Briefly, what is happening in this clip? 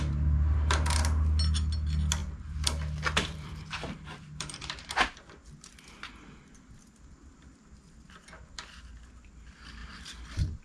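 Metal hand tools clinking and clicking against an engine's valve gear while rocker arm valve lash is being adjusted.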